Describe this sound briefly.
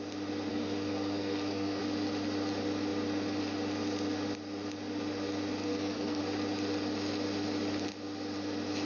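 TIG welding arc from an R-Tech 261 AC/DC inverter TIG welder burning steadily on a cast iron casting during silicon bronze TIG brazing: a constant electrical buzz over a steady hiss.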